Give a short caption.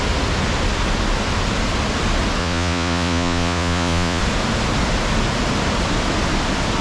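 Kaminari Falls, a waterfall swollen by the previous day's rain, pouring in a steady, loud roar.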